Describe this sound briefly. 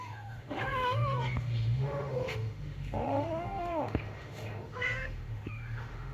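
Kittens meowing.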